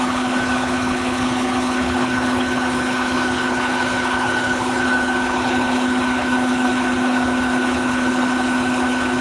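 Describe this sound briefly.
Bee vacuum running steadily with an even motor hum and whine as its hose sucks bees off the ceiling joists.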